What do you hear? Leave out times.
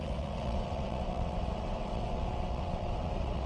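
DJI Phantom 2 quadcopter's four motors and propellers running in flight, heard from the camera on board: a loud, steady hum with a whine on top.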